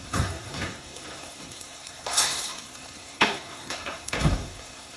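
Omelet sizzling faintly in a hot frying pan with the burner off, the sizzle calming down. A few short knocks and clatters break in, the loudest about two and a half seconds in.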